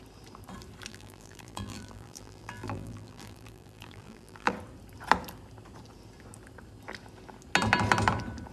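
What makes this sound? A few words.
simmering curry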